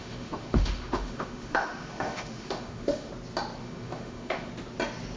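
Wooden spoon knocking and scraping against a ceramic bowl as a soupy vegetable mix is scooped out into a mixing bowl of ground meat: irregular clicks and taps, with a dull thump about half a second in.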